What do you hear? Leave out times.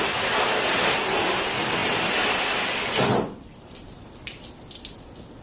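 Garden hose spraying water onto a car's hood.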